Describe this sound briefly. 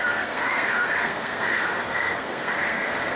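Crows cawing over and over.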